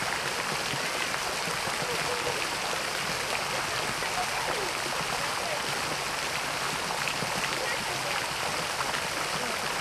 Śródmieście Północne, Warszawa - Fontanna Teatr Lalka
Fontanna Teatr Lalka w Pałac Kultury i Nauki, Warszawa